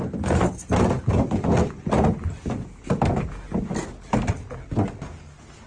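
Footsteps going quickly down indoor stairs: a run of thuds about two to three a second that fade out about five seconds in.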